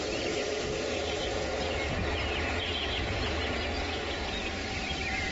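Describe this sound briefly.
Small birds chirping and singing in short, repeated phrases over a steady background of outdoor noise with a faint low hum.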